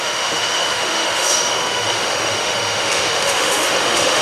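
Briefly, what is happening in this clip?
Diesel-hydraulic shunting locomotive running light: steady engine drone with high wheel squeal on the curving yard track, growing louder as it comes past. Later a short horn toot and a few metallic clanks.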